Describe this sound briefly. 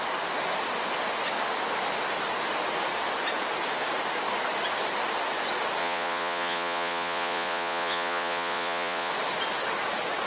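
Forest ambience: a steady high insect buzz with a high chirp repeating at a regular pace, over a constant wash of background hiss.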